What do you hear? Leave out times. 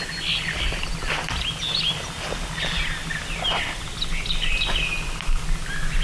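Several songbirds chirping and singing, with short calls overlapping and one long thin whistled note.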